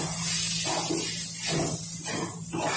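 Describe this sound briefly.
A spatula scraping and stirring broken wheat as it fries in a nonstick wok, with many quick strokes against the pan over a steady hiss of frying.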